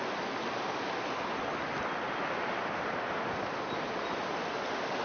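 Steady rush of a rocky mountain stream running over stones, an even hiss of water.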